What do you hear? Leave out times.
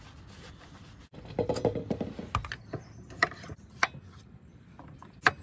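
A chef's knife chopping on a wooden butcher-block board, dicing pickles and red onion.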